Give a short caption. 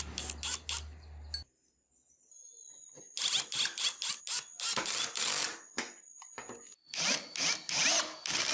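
Metalworking tool noise.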